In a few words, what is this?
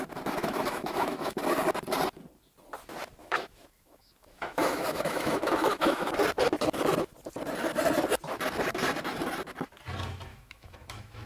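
chipboard panel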